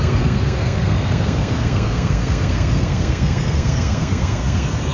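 Steady low outdoor rumble with no distinct events, heaviest in the bass. A few short high chirps come in near the end.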